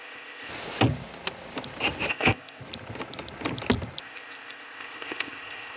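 Soapbox cart rolling downhill on bicycle wheels: a steady low rolling rush, with sharp knocks and rattles from the cart's body over bumps in the road, the three loudest a little over a second, nearly two and a half and about three and a half seconds in.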